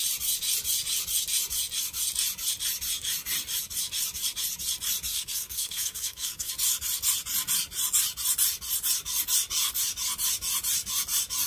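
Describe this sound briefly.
Steel deba knife blade rubbed back and forth on a Shapton Glass 320-grit whetstone, in rapid, even strokes.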